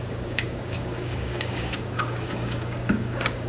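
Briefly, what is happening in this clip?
Small clicks and taps of a plastic lemon juice bottle being opened: the cap unscrewed and the seal pulled off.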